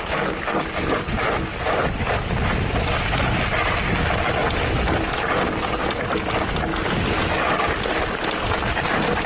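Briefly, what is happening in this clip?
Mountain bike descending a steep, loose rocky trail: tyres crunching over gravel and stones, with frequent clatters and knocks from the bike over the rough ground.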